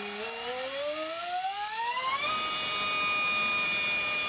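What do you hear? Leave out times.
Dr Mad Thrust 2870 3000kV inrunner brushless motor spinning a 4.75x4.75 APC propeller on a 4-cell LiPo at a thrust test, loud.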